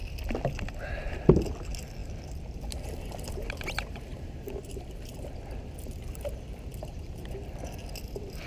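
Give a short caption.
Sounds of a kayak out on a river.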